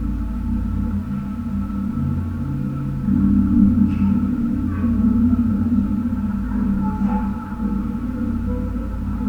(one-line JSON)
{"title": "Anyksciai, Lithuania, treetop walking path", "date": "2015-10-17 11:30:00", "description": "massive iron support towers of the treetop walking path. contact microphone recording.", "latitude": "55.49", "longitude": "25.06", "altitude": "86", "timezone": "Europe/Vilnius"}